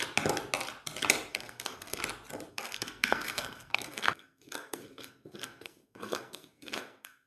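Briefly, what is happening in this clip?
Metal spoon stirring dry sand and sawdust in a plastic bowl.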